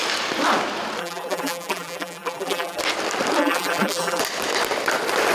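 Inline hockey play: sharp clacks and clicks of hockey sticks and the puck on the plastic sport-tile floor, scattered throughout and busiest in the second half.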